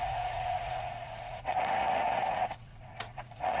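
XHDATA D-368 portable radio's speaker giving out a steady hiss of AM-band static with a constant whine in it, as the band switch is slid to AM. The static cuts out for about a second near the end, with a couple of small clicks, then comes back.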